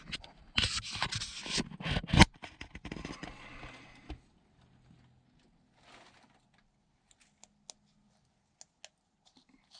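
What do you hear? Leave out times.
Close handling noise.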